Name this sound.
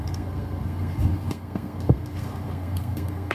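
toy knife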